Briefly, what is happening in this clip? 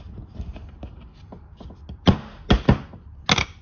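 Plastic French-fry cutter mold being pressed and worked through soft modeling dough on a tabletop: soft scraping and rubbing.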